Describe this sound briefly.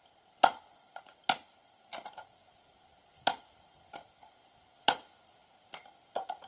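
Chopping blows splitting kindling on a wooden chopping block: about four sharp strikes with several lighter knocks between them.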